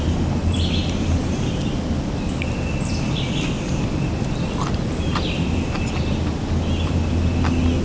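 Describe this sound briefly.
Several birds chirping and calling again and again, over a low hum that comes and goes. A few sharp clicks, the fork knocking on the metal pan, stand out above them.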